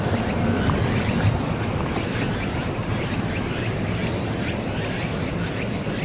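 Evening field ambience: insects chirping steadily over a constant background hiss, with two short bursts of noise near the end.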